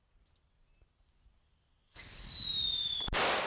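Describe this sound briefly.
Whistling thunder firecrackers wrapped in a large paper roll.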